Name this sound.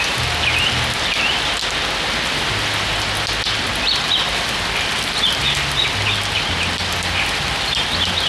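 rain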